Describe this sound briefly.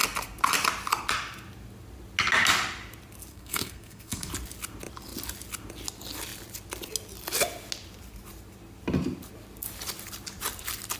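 Blue glitter slime being pulled out of a plastic container and laid in a glass bowl: sticky crackling and tearing sounds as it stretches and comes away.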